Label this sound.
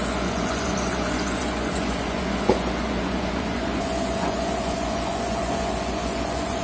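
liquid pouring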